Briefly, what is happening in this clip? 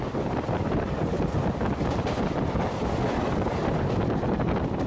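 Wind rushing hard over the microphone on top of the running noise of a passenger train at speed, with many short clicks and knocks through it.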